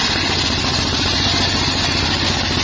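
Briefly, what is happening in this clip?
Homemade engine-driven circular saw bench ripping a green mahogany log lengthwise, the engine and spinning blade running steadily through the cut.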